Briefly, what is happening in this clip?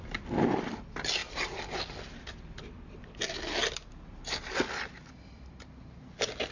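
Steel pointing trowel scraping wet sand-and-cement mix from a bucket and packing it into a flower pot: a string of short, gritty scrapes.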